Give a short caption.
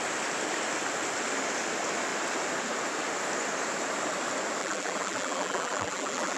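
Shallow mountain river running over rocks and riffles: a steady, even rush of flowing water.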